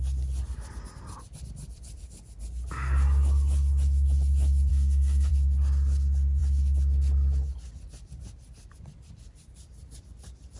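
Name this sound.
cat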